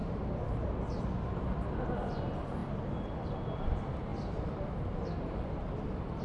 plaza de reina sofia, madrid
plaza al frente del museo de reina sofia, madrid